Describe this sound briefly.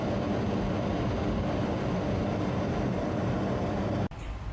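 Cardboard box handled, with rustles and a few clicks. After an abrupt break.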